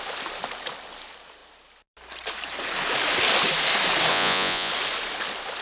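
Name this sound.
waves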